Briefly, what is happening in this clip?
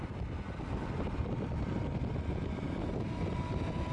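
Steady road noise of a car driving at speed on a highway, heard from inside the car: a low rumble of tyres and engine.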